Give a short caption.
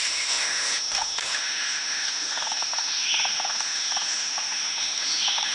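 Kayak paddle strokes swishing through calm river water.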